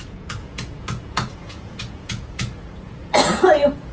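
Stone pestle pounding chillies in a stone mortar, about four strokes a second, stopping after a couple of seconds. Then a loud fit of coughing with a short second cough near the end, brought on by the pungent chilli fumes.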